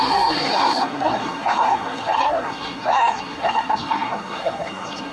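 A flock of swans calling: many short, overlapping honking calls, each rising then falling, coming thick and fast at first and thinning out towards the end.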